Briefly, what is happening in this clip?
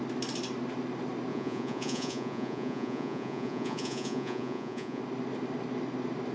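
A torque wrench tightening the upper control arm shaft bolts on a 1963 Chevy C10 front end.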